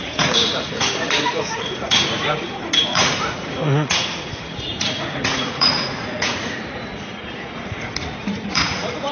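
Metal bells struck about a dozen times at uneven intervals, each strike sharp with a high ringing, then a pause and one more strike near the end.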